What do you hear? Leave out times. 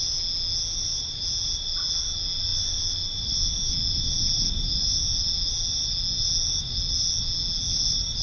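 A steady chorus of crickets trilling, with several high pitches sounding together without a break. A faint low rumble lies underneath.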